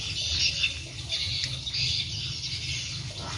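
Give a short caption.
Small birds chirping and twittering over a low steady rumble.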